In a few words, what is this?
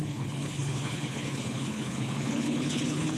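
race car engine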